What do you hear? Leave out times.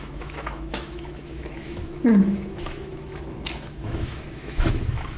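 Pizza being bitten and chewed close to the microphone, with many small wet mouth clicks.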